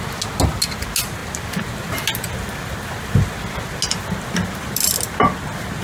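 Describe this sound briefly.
Irregular metallic clicks and clacks of new brake pads being worked into a disc-brake caliper.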